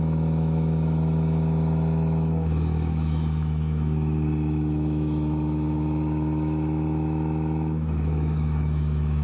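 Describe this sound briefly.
Exhaust of a 2015 Subaru WRX's turbocharged 2.0 flat-four, straight-piped through a catless J-pipe and single-wall axle-back, heard right at the tailpipe while driving.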